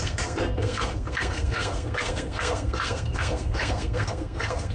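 Steel potato masher working thick pav bhaji vegetables and butter in a steel pot, a run of wet squelching strokes, about two to three a second, with the masher knocking the pot.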